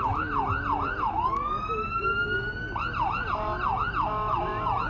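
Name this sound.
siren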